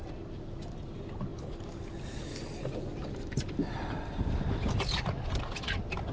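Wind buffeting the microphone over a steady low rumble on a small boat on open water, with a few light clicks and knocks in the second half.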